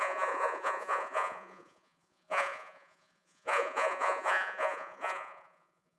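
Dog barking in quick volleys of about five barks a second, each volley trailing off, with short gaps between volleys.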